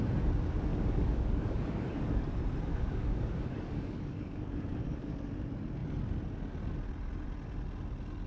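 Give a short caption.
Honda CBR1000RR inline-four engine and wind noise as the motorcycle slows down.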